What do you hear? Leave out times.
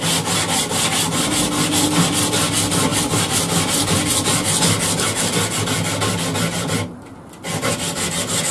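Puukko knife blade with a scandi grind being stroked quickly back and forth on a strip of worn 120-grit abrasive grinder belt: a rasping scrape of rapid strokes in about five runs broken by short pauses.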